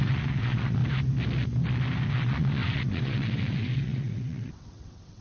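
Heavy anti-aircraft gunfire and explosions as a dense, continuous rumble. It starts abruptly and drops away about four and a half seconds in.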